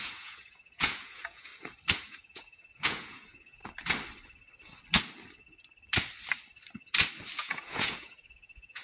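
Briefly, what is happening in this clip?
A stick beating dry bean plants piled on a tarp to thresh out the beans.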